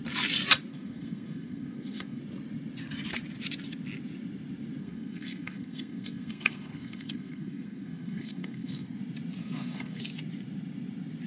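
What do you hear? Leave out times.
A plastic CD jewel case is handled and opened, giving a series of sharp clicks and snaps, with a disc being pressed in its tray.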